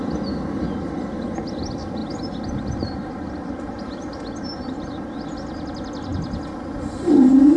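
Rumble of a Class 375 electric train fading away as it clears the crossing, followed by birds chirping. Near the end, a motor starts with a short gliding whine that settles into a steady hum, as the level crossing barriers begin to rise.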